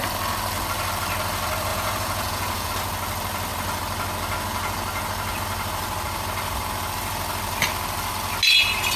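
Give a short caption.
Small electric air compressor running with a steady hum. A few sharp knocks stand out over it.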